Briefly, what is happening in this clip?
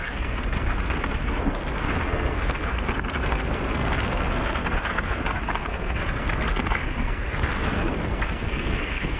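Mountain bike descending a dry, loose dirt trail, heard from a chest-mounted camera: a constant rush of wind on the microphone over tyres crunching through soil and stones, with the bike rattling and knocking over bumps.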